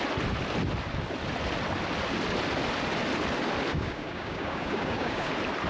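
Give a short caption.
Sea water rushing and splashing along the hull of a sailboat under way, with wind buffeting the microphone.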